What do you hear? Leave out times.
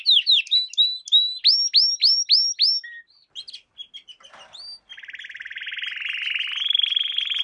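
Domestic canary singing.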